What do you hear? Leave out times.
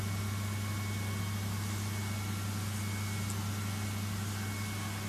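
Steady low electrical hum with a faint higher whine from a CNC milling machine that is switched on but idle, its spindle not running.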